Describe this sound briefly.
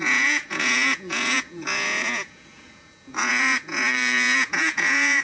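A tune played on a duck call: quick runs of short honking quack notes that shift up and down in pitch, in phrases with short pauses between them.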